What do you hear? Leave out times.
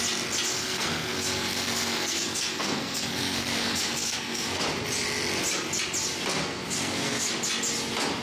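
Semi-automatic bag stitching machine running, its sewing head stitching bags one after another with a steady mechanical clatter.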